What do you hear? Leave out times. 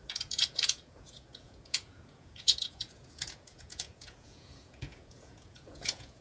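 Plastic LEGO bricks clicking and clattering as they are handled and pressed together: scattered sharp clicks.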